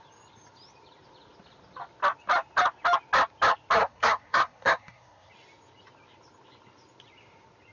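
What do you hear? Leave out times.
Turkey yelping.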